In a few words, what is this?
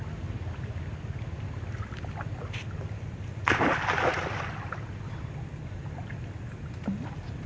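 water splashing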